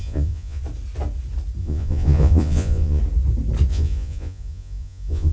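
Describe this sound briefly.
Kittens running, pouncing and tumbling on a rug-covered floor: irregular soft thumps and scuffles.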